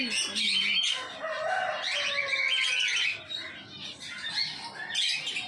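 Rose-ringed parakeet giving a run of high chirps and short squawks that ease off past the middle and pick up again near the end.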